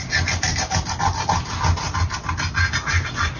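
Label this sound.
knife cutting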